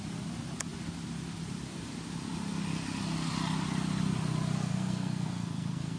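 Steady engine hum of a motor vehicle that swells louder in the middle of the stretch as it passes, then fades a little. A single sharp click about half a second in.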